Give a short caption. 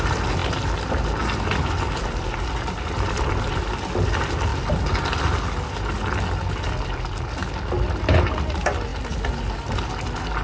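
Beef stew simmering in a pan while a spoon stirs through it to break down a stock cube.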